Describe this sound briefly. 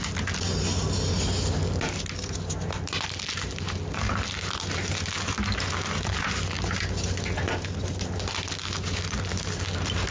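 Blocks of gym chalk crushed and crumbled between bare hands: continuous dry crunching and crackling as chunks break and grind into powder.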